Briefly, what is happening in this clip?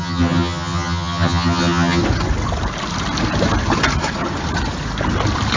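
Choppy sea water sloshing and splashing around a small boat.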